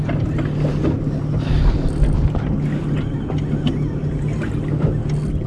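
Small boat's outboard motor idling with a steady low hum, with wind on the microphone and a few light knocks.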